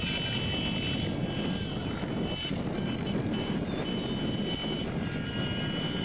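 Farm tractor engine running steadily as the tractor drives along, a continuous low drone.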